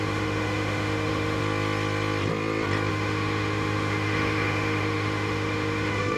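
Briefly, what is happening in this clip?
Pressure washer's engine running at a steady pitch over a constant hiss of spray, with a few brief changes in its note.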